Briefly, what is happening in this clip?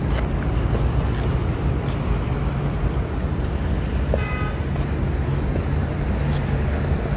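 Steady road traffic, a low rumble of passing cars.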